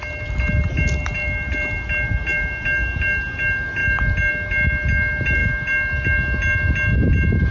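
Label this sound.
crossing bell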